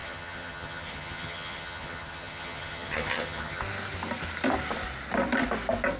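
Sliced onions, carrots, tomatoes and peppers sizzling in a frying pan with a steady hiss. About three seconds in, a metal spoon clinks once against the pan with a brief ring. In the last couple of seconds it scrapes and clicks repeatedly as the vegetables are stirred.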